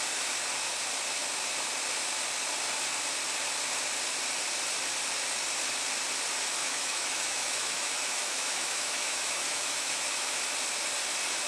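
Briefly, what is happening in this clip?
Bignami M134 automated production machine running: a steady, even hiss of machine noise with a faint hum and no distinct rhythm.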